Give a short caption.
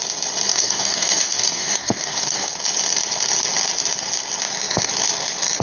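Stick welding arc of a 1/8-inch 7018 electrode at about 120 amps, dragged along a fillet joint without weaving: a steady crackling sizzle with scattered sharp pops.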